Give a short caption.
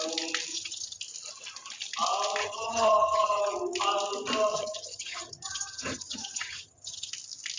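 Water running from a tap and splashing as hands scoop it onto the face and arms for ablution.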